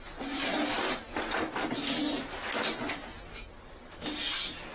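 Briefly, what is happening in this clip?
8 mm steel drain-cleaning cable rattling and clicking against its drum as it is pulled out by hand and fed into a floor drain.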